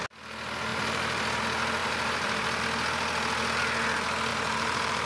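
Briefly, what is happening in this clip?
Sonalika tractor's diesel engine running steadily under load as it pulls a rotavator on cage wheels.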